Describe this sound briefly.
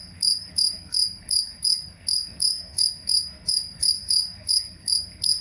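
Male two-spotted field cricket (jangkrik kalung) chirping.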